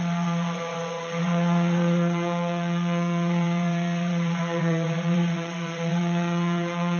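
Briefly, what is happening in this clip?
Corded electric palm sander running steadily with a constant motor hum as it is pressed against and worked over a wooden door frame, its level wavering slightly as the pad moves on the wood.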